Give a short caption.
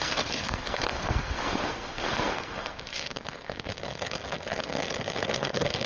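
Campfire of dry twig kindling catching, crackling and snapping with many sharp pops.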